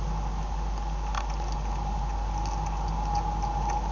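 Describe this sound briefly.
Beavers chewing and crunching feed close to the microphone: faint, irregular small crunches and ticks over a steady hum.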